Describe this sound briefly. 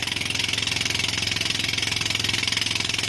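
Engine of the boat towing a banana boat, running steadily at speed over a steady hiss.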